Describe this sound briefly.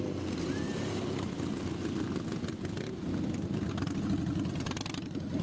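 Several motorcycle engines running at low speed as a line of classic and modern bikes rides slowly past one after another, their pitch rising and falling a little as throttles open and close.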